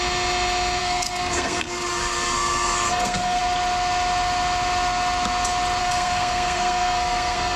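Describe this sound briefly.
A machine running with a steady whine, its tone dropping out briefly a few times, with occasional knocks.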